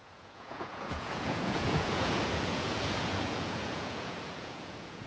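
A wave washing onto a sandy beach: a rush of surf that swells up over about a second, peaks, then slowly fades away.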